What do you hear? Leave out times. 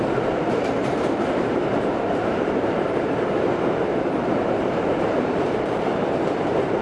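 A vintage 1930s R1–R9 New York subway train running out of a station and through the tunnel: a steady rumble of the cars on the rails.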